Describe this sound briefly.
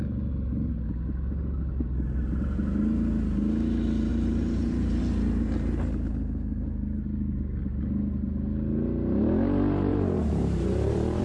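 Can-Am 1000 ATV's V-twin engine revving up and down again and again as it is ridden hard through mud.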